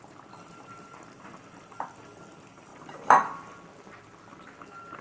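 Curry broth boiling in a pan with a steady low bubbling. A light tap about two seconds in and a sharp clink a little after three seconds, the loudest sound, stand out over it.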